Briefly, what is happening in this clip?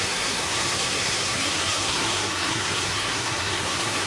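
Purpose-built last-sanding machine with 3-inch 24-grit belts running with a steady low hum.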